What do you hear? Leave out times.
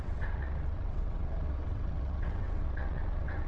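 A motor cruiser's Volvo Penta inboard engine running steadily underway, a constant low drone.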